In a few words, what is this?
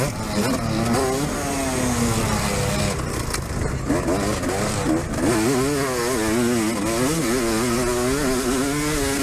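dirt bike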